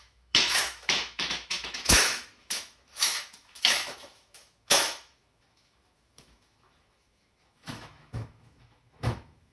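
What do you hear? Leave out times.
Airsoft sniper rifle being shot and worked again and again.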